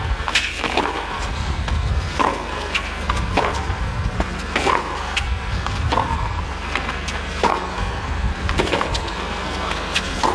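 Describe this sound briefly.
A tennis rally.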